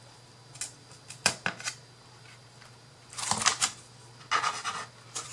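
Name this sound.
wooden sticks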